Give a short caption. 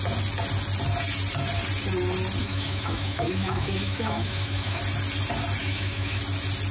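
Diced pork and onions sizzling in a non-stick wok, stirred with a wooden spatula, the steady frying hiss broken by light scrapes and taps of the spatula against the pan. The pork has just gone into the pan with the sautéed onions and garlic.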